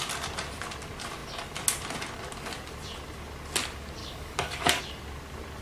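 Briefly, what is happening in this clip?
Handling noise from a small clear plastic bag and small parts on a plastic tray.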